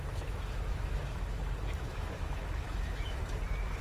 gulls and boats at Paljasaare, Tallinn
sunset by the seaside at Paljasaare Tallinn Estonia
28 June, ~23:00